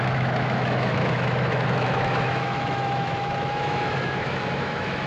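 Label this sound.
truck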